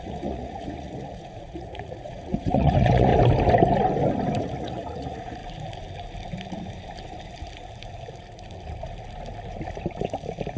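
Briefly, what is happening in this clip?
Scuba diver breathing through a regulator underwater.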